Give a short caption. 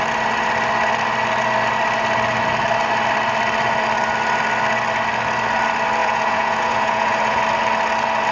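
Benchtop mill's spindle running steadily while a twist drill bores a hole through an aluminium rear-sight part, with a steady motor whine.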